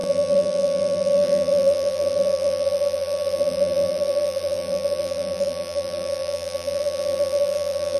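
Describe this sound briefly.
Scattered clicks, taps and rustles of handling.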